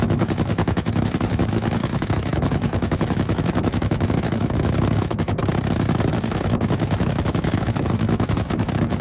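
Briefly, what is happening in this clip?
A dragster's engine idling through open exhaust headers, with a fast, continuous staccato crackle.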